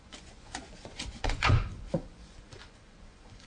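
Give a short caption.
Tools and parts being handled on a paper-covered workbench.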